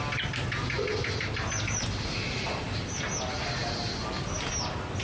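Male yellow-vented bulbul singing: quick runs of short, sharp chirping notes, one run in the first half and another about halfway through.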